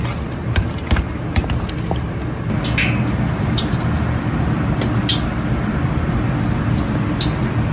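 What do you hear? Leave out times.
Wet squelching and clicking of hands working raw chicken wings through a marinade in a stainless steel bowl, over a steady low hum.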